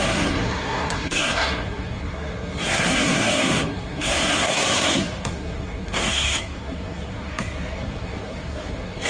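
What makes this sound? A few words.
cordless drill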